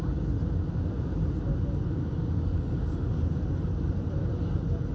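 Steady low rumble of an Airbus A320 in flight as heard inside the passenger cabin, engine and airflow noise together, with a faint steady hum above it.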